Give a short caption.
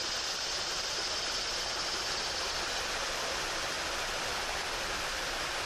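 Water rushing steadily over a low, rocky cascade a few feet high, with a chorus of cicadas droning above it in two long swells.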